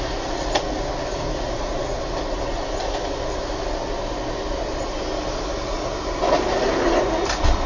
vacuuming the ferrys smoking salon
On the ferry Rødby - Puttgarden there is a smoking salon on board, with easy chairs to stretch out and look at the blue horizon, puffing blue clouds into your neighbours face, deodorized and fitted with puff-and-horizon blue carpeting. this is what this recording is about.
Schleswig-Holstein, Deutschland